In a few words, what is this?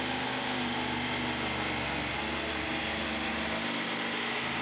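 jigsaw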